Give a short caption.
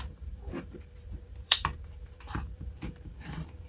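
Clamp-on current probe and test wires being handled on a workbench: a few sharp clicks of the clamp's jaws snapping open and shut amid light rustling and shuffling.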